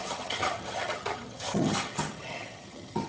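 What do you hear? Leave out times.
A spoon clicking and scraping against a pie dish while spreading and levelling the chard and ricotta filling.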